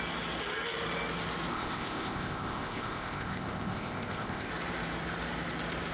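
Model railroad passenger cars rolling past on the track, a steady even rush of wheels on rail.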